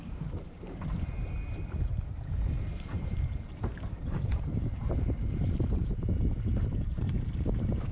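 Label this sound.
wind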